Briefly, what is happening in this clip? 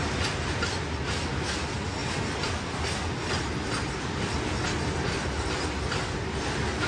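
Iron-ore freight wagons rolling past close by.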